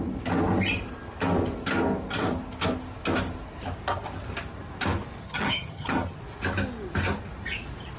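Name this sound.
cookware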